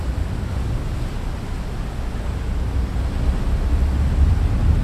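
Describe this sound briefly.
Low, steady rumble and hiss of a large Freshwater-class diesel ferry manoeuvring onto its wharf, propellers churning the water, mixed with wind rumbling on the microphone.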